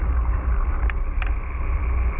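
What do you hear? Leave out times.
Mountain bike ridden on a trail, heard from a GoPro mounted on the bike: a steady rumble of wind on the microphone and tyres rolling over dirt, with scattered clicks and knocks as the bike goes over bumps.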